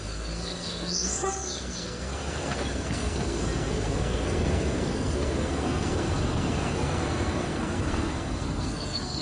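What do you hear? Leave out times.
Outdoor ambience.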